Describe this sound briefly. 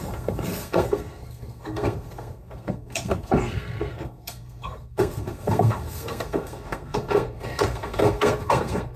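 Irregular knocks, clunks and scrapes of a Daikin ductless mini-split indoor unit's casing being handled and pressed onto its wall mounting bracket.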